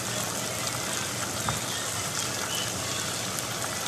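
Flour-coated squid rings deep-frying in a pan of hot oil, the oil sizzling and bubbling steadily. One brief click sounds about one and a half seconds in.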